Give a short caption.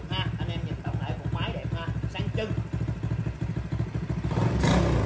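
Honda CD50 motorcycle with a Honda Alpha single-cylinder four-stroke engine running on its stand at a raised idle.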